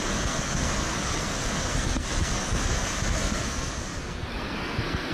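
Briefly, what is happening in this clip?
White Horse Rapid, a Class III rapid on the Potomac River running high at a 6.9 ft gauge reading: a steady rushing of fast whitewater through a long train of standing waves.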